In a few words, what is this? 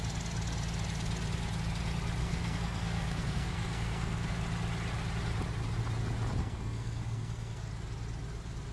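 boat engine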